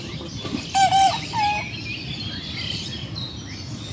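Birds calling outdoors: two short calls, about a second and one and a half seconds in, over faint chirping and steady background noise.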